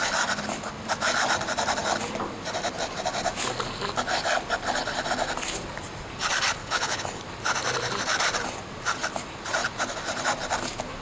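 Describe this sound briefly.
A Platinum 3776 fountain pen's 14-karat gold fine nib writing cursive on grid notebook paper: a faint, irregular run of scratchy strokes with short pauses between letters and words. The nib has a lot of feedback, sounding a little scratchy without actually scratching.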